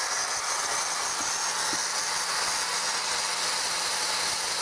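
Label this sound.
angle grinder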